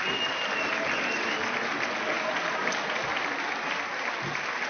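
Steady applause, a dense even clapping that neither builds nor dies away.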